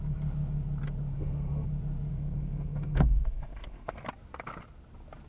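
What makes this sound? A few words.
hum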